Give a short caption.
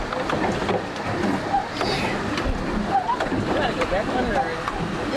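Wind rumbling on the microphone over water lapping and churning around a pedal boat as it is pedalled across a lake.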